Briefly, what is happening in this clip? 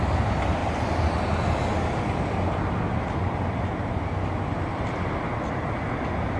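Road traffic.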